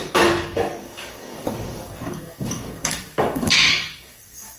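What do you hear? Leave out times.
A series of sharp metallic knocks and clanks from engine parts and tools being handled and set down during motorcycle engine assembly.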